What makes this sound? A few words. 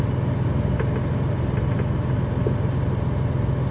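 fire engine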